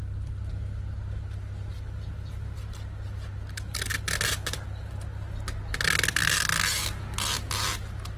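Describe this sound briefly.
Adhesive tape being pulled off the roll in rasping strips.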